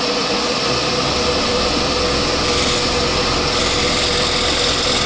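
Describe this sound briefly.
Scroll saw running, its blade reciprocating through a paper-backed plexiglass gear blank as it is fed along the pattern line.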